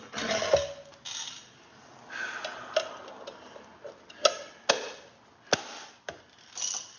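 A wheel center cap being fitted back onto a truck's chrome wheel: handling and scraping noises, then several sharp clicks and knocks in the second half as it is pressed and snapped into place.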